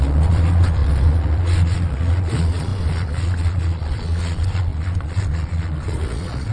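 Rubbing and scraping of hands and tools at work on a car engine, with the microphone being handled, over a steady low rumble.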